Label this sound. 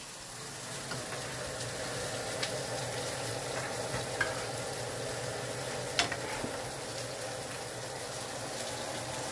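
frying pan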